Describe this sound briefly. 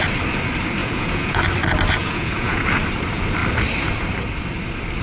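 Bicycle and its handlebar-mounted action camera rattling in short bursts of sharp clicks as the bike rolls over tiled and brick sidewalk paving, over a steady hiss of riding and street traffic noise. The sound is muffled by the camera's waterproof housing.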